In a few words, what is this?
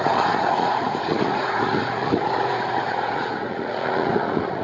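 jet engine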